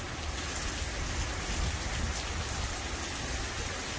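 Heavy rain pouring down, a steady even hiss with a low rumble beneath it.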